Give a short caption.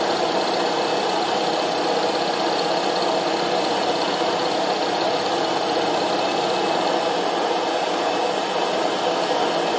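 Milling machine running steadily with an end mill cutting aluminium, as the workpiece is turned under the cutter on a rotary table to round it to a radius.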